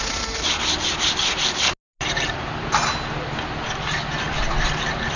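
Steel knife blade rubbed in quick back-and-forth strokes, about six a second: first with an abrasive pad, then on a whetstone being sharpened. The sound drops out briefly about one and a half seconds in, and the strokes get louder near the end.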